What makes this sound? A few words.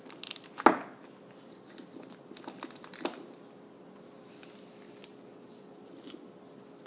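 candy wrapper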